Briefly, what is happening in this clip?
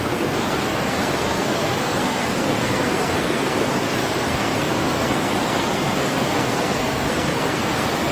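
Bhagirathi river rushing over rocky rapids, a steady, even rush of water noise.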